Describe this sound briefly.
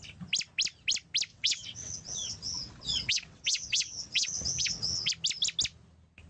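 Bar-winged prinia (ciblek) singing.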